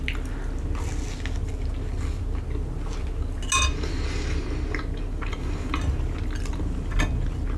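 A breadstick scraping and tapping against a glass baking dish as it mops up leftover sauce, with soft chewing. There are faint scattered clicks and one sharper clink just before the middle.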